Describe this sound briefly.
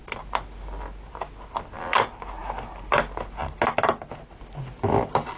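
Scattered small clicks and light rustling of plastic LEGO pieces and advent-calendar packaging being handled.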